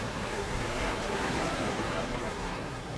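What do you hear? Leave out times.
Waves washing onto the shore.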